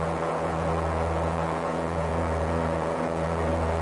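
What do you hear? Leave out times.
Goodyear blimp's engines and propellers running steadily in flight, a loud, constant drone heard inside the gondola. The low hum swells and dips in a slow, uneven pulsing beat.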